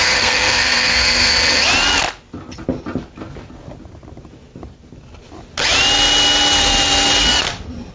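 Cordless drill boring pilot holes for screws into two clamped boards. It runs twice, about two seconds each time: once at the start and again about six seconds in. Each run is a steady whine, and the first rises in pitch just before it stops. A few light knocks come between the runs.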